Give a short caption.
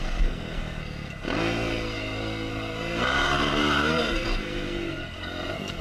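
Honda CRF motocross bike's engine, heard from on board, revving hard and dropping off again and again as the rider opens and closes the throttle around the track.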